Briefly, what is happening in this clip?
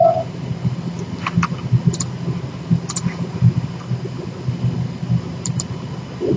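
Computer mouse buttons clicking now and then, some in quick pairs, over a faint steady low hum.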